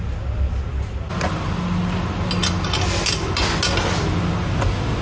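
A long metal peel scraping and clinking against the hot pebble floor of a wood-fired clay oven as flatbread is worked on the stones, with a few sharp clicks three to four seconds in, over a low steady rumble.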